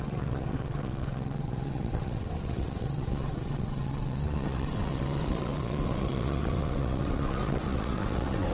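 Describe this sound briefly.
A motor vehicle's engine running steadily under road and wind noise.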